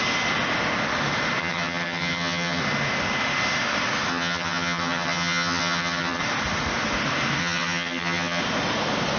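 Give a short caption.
New Holland CR10.90 combine harvester running under load while harvesting, a loud, steady mechanical drone with a thin high whine held through it.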